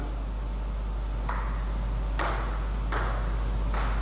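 Table tennis ball bouncing: four sharp ticks a little under a second apart, each with a short echo, over a steady low hum.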